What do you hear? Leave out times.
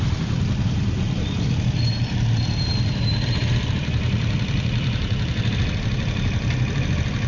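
Steady low engine drone of slow city traffic, with motorcycle tricycles, motorbikes and a multicab jeepney idling and moving close by, heard from inside a car.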